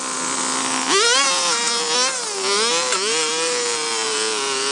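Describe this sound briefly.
A small petrol engine with a buzzing note, revving up and easing off again and again.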